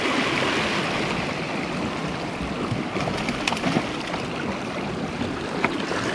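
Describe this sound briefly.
Sea water washing over a rocky shore, a steady rushing wash with some wind on the microphone.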